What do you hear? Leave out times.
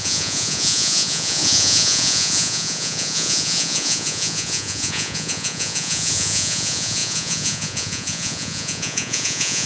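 A group of people doing forceful pranayama breathing through the nose, one nostril held closed: a steady hissing rush of many overlapping breaths.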